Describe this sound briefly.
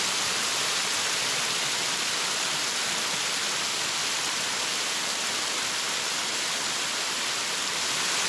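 Small waterfall spilling over a rock ledge and splashing into a shallow pool.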